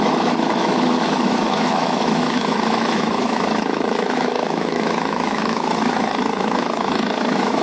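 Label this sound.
helicopter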